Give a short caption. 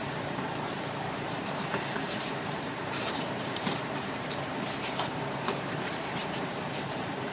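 Nylon seatbelt webbing handled and slid around a tubular steel frame bar, with a few short scraping rustles over a steady rushing background noise.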